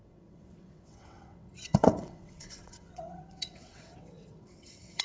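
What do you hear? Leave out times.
Metal fork and wire clinking and tapping against a glass beaker as a balancing toy is set on its rim.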